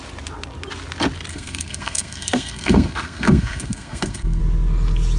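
A car door being opened: scattered clicks and knocks of the handle and door, with two sharp knocks a little over two and a half seconds in. Near the end the sound cuts to a steady low hum heard inside the car.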